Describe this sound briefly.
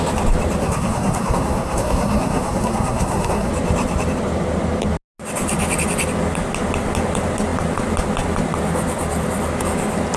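Pencil and coloured pencil scratching and rubbing on paper while shading a drawing, over a steady low hum.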